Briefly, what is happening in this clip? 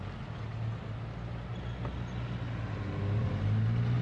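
Car engine running at low speed close by and accelerating.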